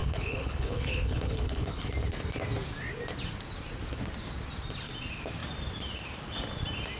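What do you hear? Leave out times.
Small birds chirping and twittering, with scattered faint clicks and crackles.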